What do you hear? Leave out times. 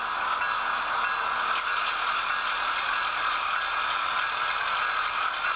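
HO scale model train running along the track: a steady mechanical whirring and rattle from the locomotive's motor, gears and wheels rolling on the rails.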